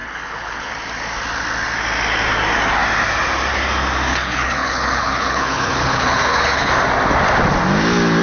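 A car approaching along the road, its engine and tyre noise growing steadily louder and peaking as it comes past near the end, where a rising engine note stands out.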